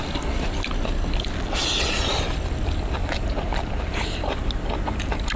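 Steady low wind rumble on the microphone, with scattered small clicks from eating off plates by hand and a brief rustle about two seconds in.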